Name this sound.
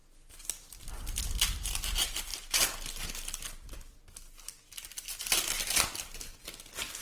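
card pack wrapper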